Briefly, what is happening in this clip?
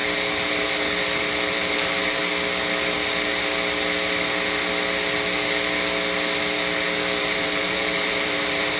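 Steady hum made of several fixed tones over a hiss.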